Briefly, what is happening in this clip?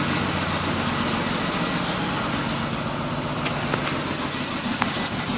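2002 BMW 525i's 2.5-litre straight-six idling roughly with a misfire in cylinders 2 and 4.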